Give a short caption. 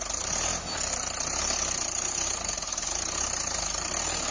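Mahindra 575 DI tractor's four-cylinder diesel engine running hard under heavy load, straining to pull a loaded trolley out of soft sand.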